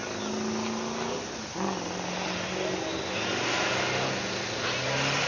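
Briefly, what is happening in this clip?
Lifted diesel pickup doing a burnout.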